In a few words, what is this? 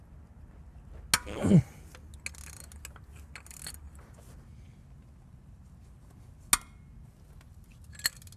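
wrench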